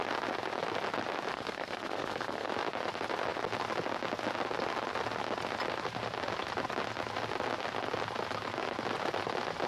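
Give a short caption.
Rain falling steadily, a dense patter of drops.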